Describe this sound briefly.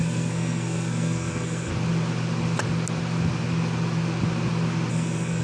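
A steady low mechanical hum over a light hiss.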